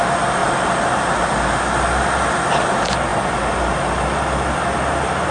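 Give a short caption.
Steady hum and low rumble of a Metro-North M8 electric railcar standing at the platform, its rooftop ventilation and electrical equipment running.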